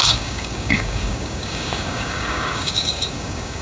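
A brief rustle and tap at the start as a small plastic spatula is put down on wax paper, then one faint click about a second in; otherwise near silence.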